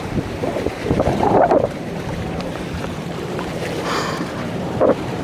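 Short scuffs and knocks of footsteps on seawall riprap boulders as someone climbs down toward the water, the loudest a cluster just before one and a half seconds in and one near the end. Underneath, small waves washing against the rocks and wind on the microphone.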